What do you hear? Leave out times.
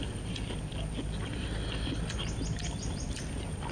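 Close-miked eating of pork sisig by hand: chewing and biting with irregular small crunches and clicks, over a faint steady low hum.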